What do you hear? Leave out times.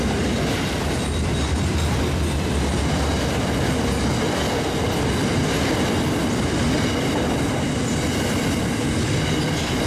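Grain train's hopper wagons rolling steadily past at close range, wheels clacking over the rails, with a faint high wheel squeal over the steady rumble.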